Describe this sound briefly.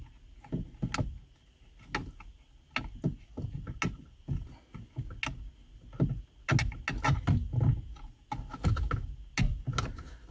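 Hands working a trailer brake controller module and its wiring-harness connector into a truck's dash opening: scattered sharp clicks, taps and rattles of plastic and metal, with low handling thumps, until the connector is plugged in.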